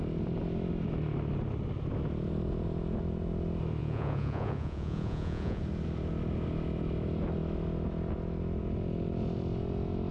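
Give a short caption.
Yamaha Aerox 155 scooter's single-cylinder engine running under way, its note rising and falling several times with the throttle.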